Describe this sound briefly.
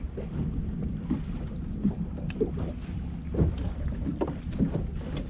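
Small wind-driven waves lapping and slapping against the hull of a bass boat, a run of irregular sharp splashes and knocks over a low rumble, with wind buffeting the microphone.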